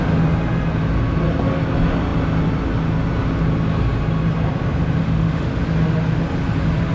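A steady low mechanical hum over a constant rushing noise, without change.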